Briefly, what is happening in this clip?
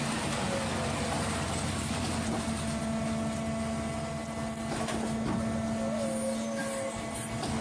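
Concrete mixer pump running steadily: a constant machine hum and drone with a dense hiss of working machinery as concrete pours from the turning mixing drum into the pump hopper.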